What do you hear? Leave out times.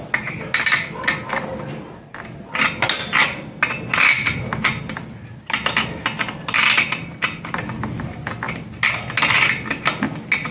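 Spark plug socket wrench and its metal tommy bar clinking and tapping as a spark plug is turned back into a grass cutter engine's cylinder head. Many short, irregular metal clicks, a few at a time.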